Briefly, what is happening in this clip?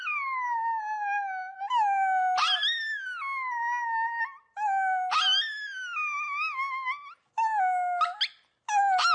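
Chihuahua howling: a run of about six high-pitched howls, each starting sharply and sliding down in pitch, with short breaks between them.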